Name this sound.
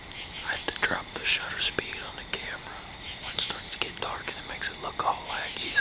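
whispering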